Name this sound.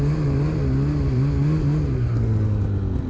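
snowmobile engine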